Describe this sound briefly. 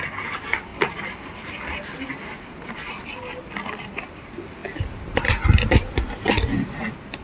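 Metal jewellery clinking and clicking as it is handled.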